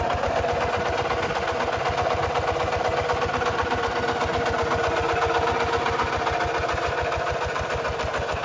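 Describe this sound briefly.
Kubota RT140 DI walking tractor's single-cylinder diesel engine running steadily with an even, rapid chug, under load pulling a plough through dry soil.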